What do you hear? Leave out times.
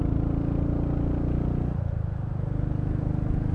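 Royal Enfield Hunter 350's single-cylinder engine running steadily while the bike is ridden.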